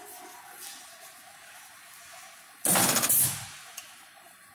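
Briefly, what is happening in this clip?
Mechanical punch press making a single stroke, cycled from its two-hand palm buttons.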